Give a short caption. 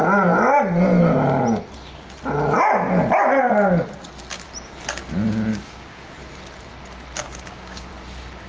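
Airedale Terriers barking and growling in play.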